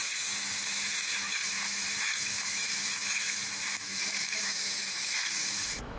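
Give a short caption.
Dry wheat stalks crackling and rustling as they are cut by hand with sickles, over a steady hiss.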